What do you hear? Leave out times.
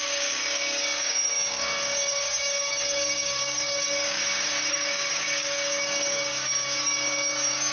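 Align T-Rex 600 electric RC helicopter hovering: a steady high whine from its electric motor and drive over the rush of the spinning rotor blades.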